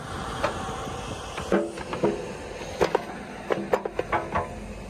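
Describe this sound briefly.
JCB 145 tracked excavator's diesel engine running with its hydraulics working as the boom lowers and positions a bucket.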